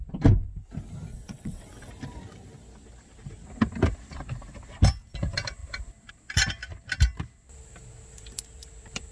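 Camping cookware being handled: clicks and knocks of a clear plastic case's latches and lid, and a stainless steel kettle and portable gas stove being set down. There are a dozen or so separate knocks, the loudest about half a second in and about five seconds in.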